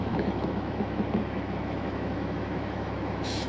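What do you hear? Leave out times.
Heavy wrecker's diesel engine running steadily, a constant low drone under a wide rushing noise.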